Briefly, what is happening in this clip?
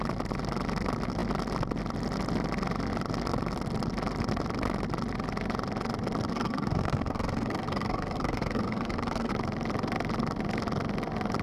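Motorcycle engine running steadily at road speed, under a constant rush of wind noise on the microphone.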